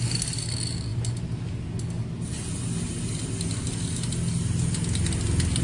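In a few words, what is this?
spray can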